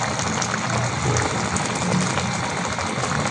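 Thick spinach and red lentil dal bubbling as it simmers in a pan, with frequent small pops.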